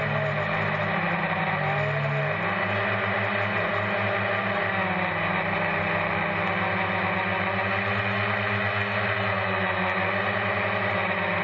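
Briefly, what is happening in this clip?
GAUI QuadX quadcopter's electric motors and propellers whining steadily, heard up close from a camera on the frame. The pitch wavers slightly as the motor speeds change.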